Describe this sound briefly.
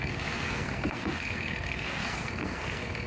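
Steady low background noise, a faint rumbling hum.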